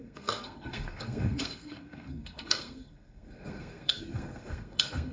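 A handful of sharp clicks and light knocks, about five spread over a few seconds, as small hard objects are handled.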